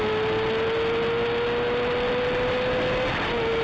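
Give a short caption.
Car engine accelerating hard.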